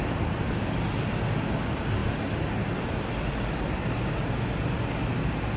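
Steady low outdoor rumble with no distinct events.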